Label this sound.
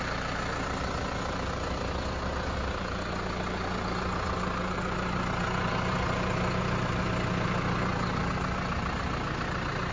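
tractor engine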